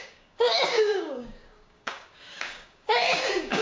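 A person's loud vocal outbursts without words, four in a row, the second sliding down in pitch, with two sharp clicks between them.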